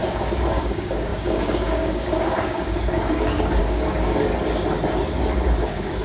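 Aquarium air stones bubbling steadily, a continuous watery hiss with a low hum underneath.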